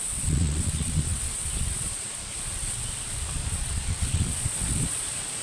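Steady high-pitched drone of insects in the trees, with low rumbling on the microphone about half a second in and again around four seconds in.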